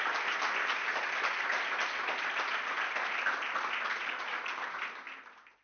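Audience applauding: dense clapping that thins out over its last second and stops about five and a half seconds in.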